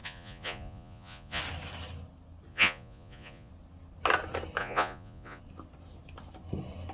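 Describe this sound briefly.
Plastic tube of mold-removal gel and its cap being handled.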